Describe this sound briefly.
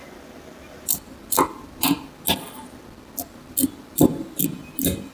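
Small magnetic balls clicking as they snap together and are pulled apart, in separate sharp clicks.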